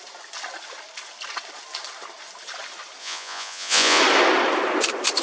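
A single loud rifle shot about three and a half seconds in, ringing out and dying away over more than a second, followed by a few sharp clicks. Faint rustles come before it.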